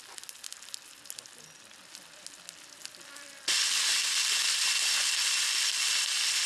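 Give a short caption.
Pig liver frying in a metal pan over wood coals.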